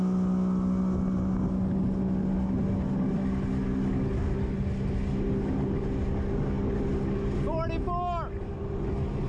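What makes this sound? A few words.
jet ski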